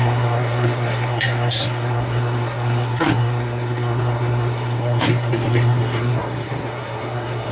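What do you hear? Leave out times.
A pot of tinuwa (Cebuano fish soup) boiling under a steady low hum.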